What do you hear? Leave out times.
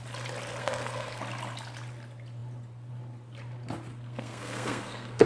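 Spin mop swishing in the bucket's rinse water, with water trickling off it as it is lifted into the stainless steel spinner basket and spun to wring it out.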